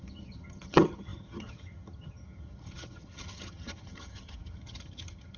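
Cardboard box flaps and a padded climbing harness with its straps and buckles being handled: rustling and scraping, with one sharp knock about half a second in and a few light clicks later.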